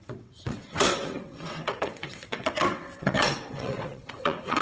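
A series of sharp clunks and rattles from the riding mower's levers and body parts being handled and knocked, with the engine off.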